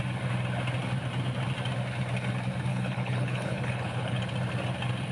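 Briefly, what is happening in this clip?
Diesel engine of a 1550 rice combine harvester running steadily as the machine travels, with a deep, even hum.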